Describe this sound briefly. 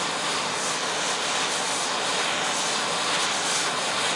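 Handheld gas torch burning with a steady hiss, its blue flame heating the head of a metal branding iron.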